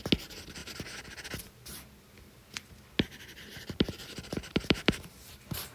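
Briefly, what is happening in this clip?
Stylus tip tapping and sliding on an iPad's glass screen during handwriting: a run of irregular, sharp little taps with faint scratching between them.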